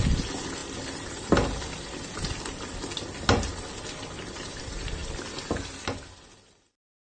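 Wet masala gravy bubbling and sloshing in a stainless steel pot as a silicone spatula stirs it, with several sharp knocks of the spatula against the pan. The sound fades out about six and a half seconds in.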